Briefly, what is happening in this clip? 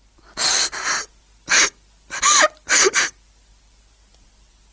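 A woman sobbing.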